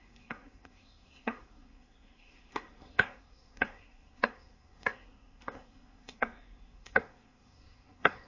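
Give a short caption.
Chef's knife slicing button mushrooms directly on a stone worktop.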